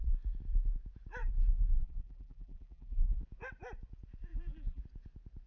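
A dog giving short, high-pitched play barks: one about a second in and two quick ones around three and a half seconds in, over a steady low rumble on the microphone.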